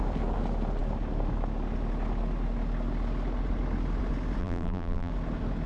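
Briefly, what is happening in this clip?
Car interior noise: engine and road rumble from inside the cabin, a steady low rumble with a faint steady hum above it.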